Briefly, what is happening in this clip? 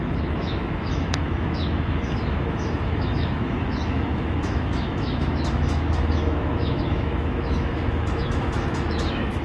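Small birds chirping on and off over a steady low hum.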